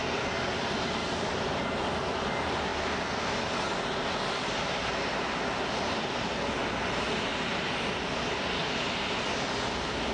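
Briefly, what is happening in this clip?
Jet engines of a Boeing 737-500 running steadily during pushback: a continuous, even rush and whine with no breaks.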